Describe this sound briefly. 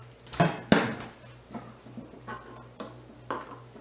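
Stainless steel wire basket mold frame clanking and rattling against a countertop while a white loaf-mold liner is fitted into it. It makes an irregular string of metallic clicks and knocks.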